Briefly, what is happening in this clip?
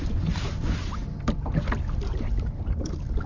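Wind rumbling on the action camera's microphone over water moving against a fishing kayak, with scattered small clicks and knocks of gear on the boat.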